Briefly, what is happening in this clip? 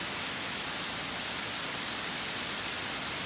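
Rain falling steadily in a storm, an even hiss of drops.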